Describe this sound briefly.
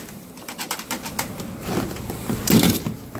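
Snow shovel scraping and pushing snow across a balcony floor.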